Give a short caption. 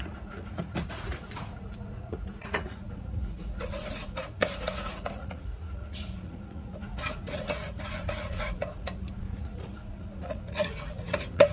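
Metal ladle stirring and scraping around the bottom of an aluminium pot, in bursts of quick strokes with sharp clinks against the metal.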